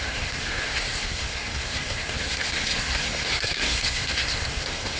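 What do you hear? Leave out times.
Wind buffeting the microphone, with the rolling rumble and scattered small rattles of a bicycle riding along a paved path.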